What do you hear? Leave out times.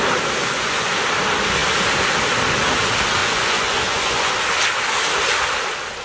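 GMC Sierra AT4's Duramax turbo-diesel engine revving up and down as the pickup drives through a muddy water puddle, with two long bouts of water splashing and spraying from the tyres.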